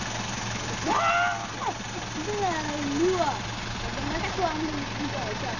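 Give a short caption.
People's voices talking in the background over a steady low hum.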